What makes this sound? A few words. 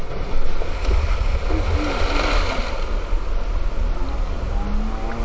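splash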